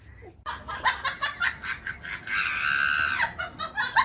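A person laughing hard in rapid bursts, breaking into a long, high-pitched scream about two and a half seconds in, then laughing again.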